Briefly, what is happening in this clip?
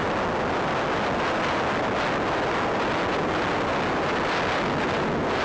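Loud rush of wind buffeting the microphone over the rumble of a wooden roller coaster train running along its track.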